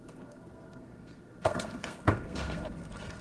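A utensil stirring fettuccine in creamy Alfredo sauce in a metal pot. Two sharp clanks against the pot come about one and a half seconds in, followed by scraping and squishing as the pasta is turned.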